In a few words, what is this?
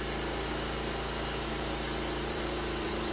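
sawmill engine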